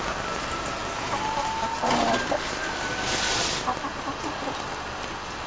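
Chickens clucking faintly, a few short calls in the first half, with a brief hiss a little after three seconds in.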